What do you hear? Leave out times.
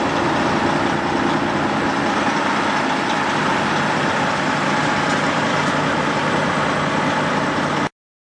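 Semi truck's diesel engine idling steadily.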